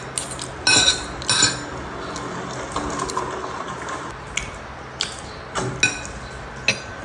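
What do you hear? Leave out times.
A metal spoon and fork clink and scrape against a ceramic plate while eating. There are a handful of sharp clinks spread through.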